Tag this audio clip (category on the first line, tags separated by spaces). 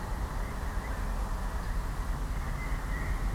Soundscapes > Nature
meadow soundscape alice-holt-forest natural-soundscape raspberry-pi nature field-recording phenological-recording